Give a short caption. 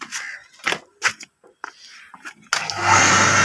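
A few scattered clicks and knocks.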